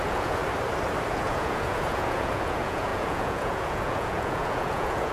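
Heavy winter wind blowing in a steady, even rush, with no single gust standing out.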